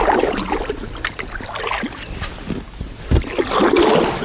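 Kayak paddle strokes splashing in fast-flowing river water, with the water swirling around the inflatable hull. The louder splashes come just after the start and again near the end, with a few light knocks in between.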